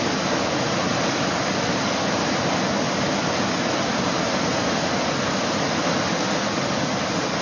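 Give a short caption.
Waterfall in high flow pouring over a rock ledge into a plunge pool: a steady, even rush of falling water.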